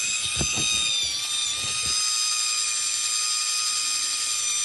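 Motor drive of a Canon Sure Shot 80 Tele 35mm compact camera running steadily with a high whine, auto-loading a freshly inserted roll of film to frame one. A couple of light handling knocks in the first second.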